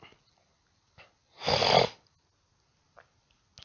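A single nasal snort through a congested nose, about half a second long, a little before the middle. The sniffing comes from someone with a cold and a blocked nose.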